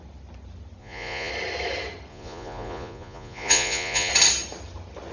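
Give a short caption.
A man breathing hard with effort.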